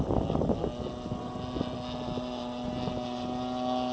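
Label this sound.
model airplane engine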